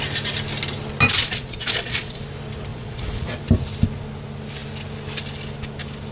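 A few scattered clinks and knocks of kitchen utensils and dishes being handled, over a faint steady hum.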